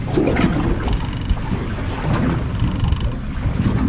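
Wind rumbling on the microphone over the wash of the sea around a small fishing boat.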